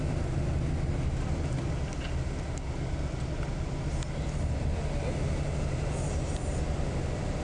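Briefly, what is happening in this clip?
Tour coach's engine and road noise heard from inside the cabin: a steady low drone.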